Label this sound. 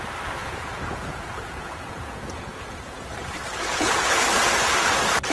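sea waves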